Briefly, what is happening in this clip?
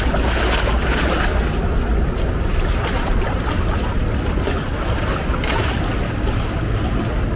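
Steady rush of fast-flowing brown floodwater mixed with wind on the microphone, with a couple of brief louder swells.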